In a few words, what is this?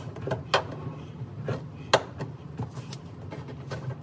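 cut-off tool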